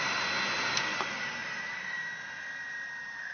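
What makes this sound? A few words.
vacuum cleaner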